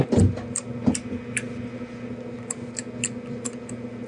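Sticky glue slime being kneaded and poked by hand in a ceramic bowl, still very sticky: a soft low squish near the start, then irregular sharp clicks and pops as the fingers pull free of the slime.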